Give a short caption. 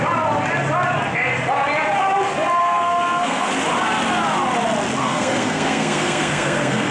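Several dirt-track race cars, stock cars and modifieds, racing past together, their engines rising and falling in pitch as they rev through the turns.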